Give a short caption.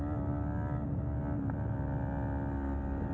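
Kawasaki Ninja 250R's parallel-twin engine running under way, heard from the rider's seat.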